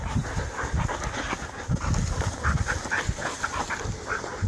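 Dogs panting quickly as they trot about, with uneven low thumps, the loudest about one and a half seconds in.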